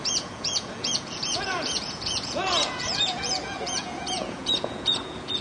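A bird calling over and over in a fast run of short, high, arched notes, about two to three a second, stopping just before the end. Lower, harsher calls come in between about one and a half and four seconds in.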